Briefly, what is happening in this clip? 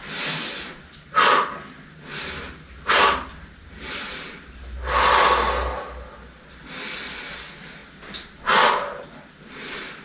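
A person breathing hard under exertion.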